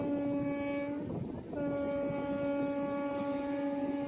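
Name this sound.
train horn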